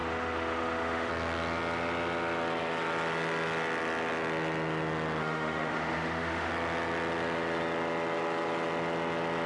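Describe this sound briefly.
Moster 185 two-stroke paramotor engine and propeller revving up to full throttle for a takeoff.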